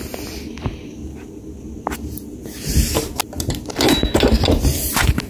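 Small clicks and knocks from handling a 1:18 scale diecast Toyota RAV4 model as its opening doors are pushed shut, with light rustling in between. The sharpest click comes a little past halfway, with a quick cluster of clicks near the end.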